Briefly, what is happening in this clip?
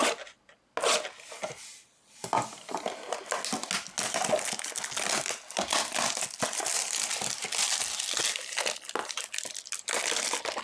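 Blaster boxes and packs of baseball cards being ripped open by hand: tearing and crinkling of packaging in two long stretches, with short rustles and clicks between and after.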